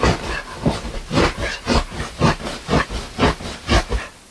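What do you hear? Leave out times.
Samoyed digging and scratching at a down duvet with its front paws.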